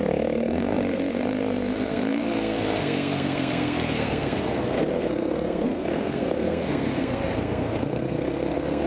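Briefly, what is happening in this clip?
Honda 450 dirt bike's single-cylinder four-stroke engine at race pace, its pitch rising and falling again and again as the throttle opens and closes and the gears change.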